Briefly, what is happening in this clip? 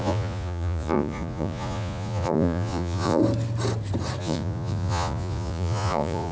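Hands fitting a new fuel filter and water-separator bowl on a Caterpillar 259D3 track loader: rubbing and scraping of the filter against the head and gloves, with scattered sharp clicks and knocks.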